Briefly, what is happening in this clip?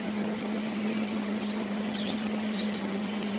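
Yamaha R1 inline-four engine running at steady, slightly high revs, one unchanging note over wind rush. The revs are held up so the engine can slow the bike quickly when the throttle is closed.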